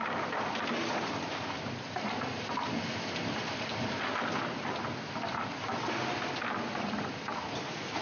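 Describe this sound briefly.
Board stacking machinery running: chain conveyors and the stacker clattering, with irregular knocks of wooden boards over a steady rumble.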